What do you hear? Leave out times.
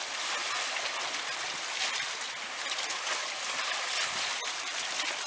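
Seawater washing and gurgling in and out among shoreline rocks, rising and falling with each small wave.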